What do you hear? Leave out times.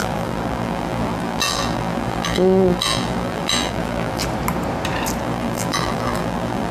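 Metal spoon and fork clinking and scraping against a ceramic plate: a handful of sharp, separate clinks spread through.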